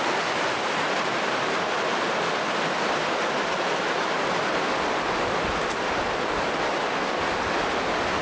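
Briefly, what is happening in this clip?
River rapids rushing over rocks: a loud, steady wash of whitewater.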